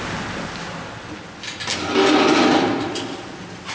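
A single scrape, like a chair slid across the floor, about two seconds in and lasting about a second, over a faint steady hiss.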